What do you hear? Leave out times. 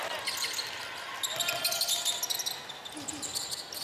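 Live game sound of a basketball game in an arena: a steady wash of crowd noise and voices, with a basketball bouncing on the wooden court.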